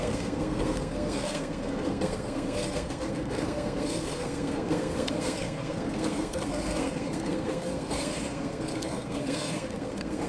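Rotating drum chestnut roaster running: a steady mechanical hum with a rolling rattle of chestnuts tumbling inside, swelling and fading in uneven waves.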